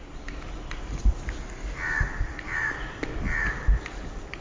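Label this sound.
bird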